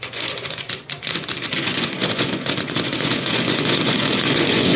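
Electric motor and gears of an O gauge tinplate toy train's motor truck running on the track, a fast rattling buzz that starts suddenly and gets louder over the first few seconds before holding steady.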